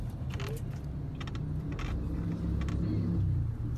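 Low engine and road rumble of a bus, heard from inside while it drives through city streets; it swells louder about three seconds in, then eases off.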